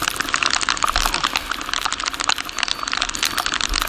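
Heavy rain drumming on a riding motorcyclist's camera microphone: a dense, rapid patter of drop hits over steady wind and wet-road rush.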